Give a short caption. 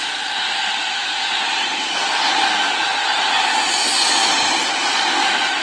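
Seibu 30000 series electric train passing.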